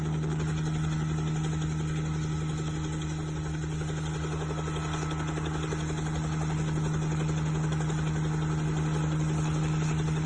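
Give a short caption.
Bell 47G-3B-2 helicopter in a low hover: its piston engine and two-blade main rotor running steadily, growing a little louder as it goes on.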